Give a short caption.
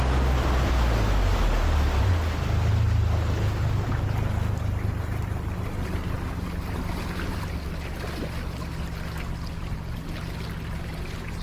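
Mercury outboard motor running a boat at speed, with water rushing past the hull and wind on the microphone.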